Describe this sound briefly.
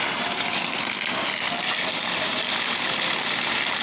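Water running from a garden hose, a steady gushing hiss.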